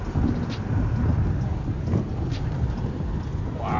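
Car cabin noise while driving on a wet road: a steady low rumble of tyres and engine with a few faint clicks.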